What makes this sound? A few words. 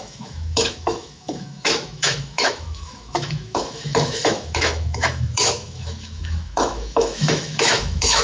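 spatula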